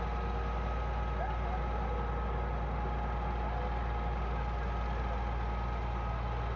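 Steady low mechanical rumble, like a vehicle engine running, with a few steady whining tones above it.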